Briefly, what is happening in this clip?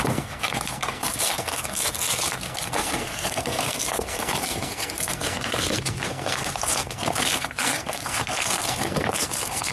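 Kraft-paper mailing envelope being crinkled and torn open by hand.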